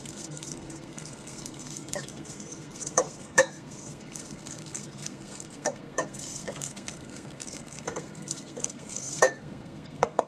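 Wire balloon whisk beating egg yolks and icing sugar in a stainless steel bowl by hand: a steady wet scraping, with sharp clinks of the wires against the bowl now and then and a quick run of clinks near the end.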